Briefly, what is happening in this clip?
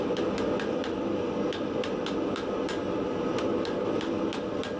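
A forge running steadily, with many irregular sharp ticks and crackles of borax flux on the red-hot steel-cable billet.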